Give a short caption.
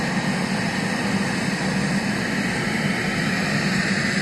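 Two KingTech K-85 model jet turbines running as the model A-10 Warthog taxis: a steady rushing jet noise with a very high whine that dips and rises in pitch a few times.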